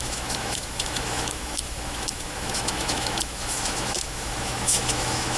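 Light metallic clicks at irregular intervals as the steel balls of a skateboard ball bearing are pushed with a hobby knife tip to one side of the race, over a steady low hum.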